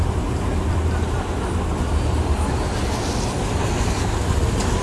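Steady low rumble under an even hiss: the general background noise of an outdoor fairground.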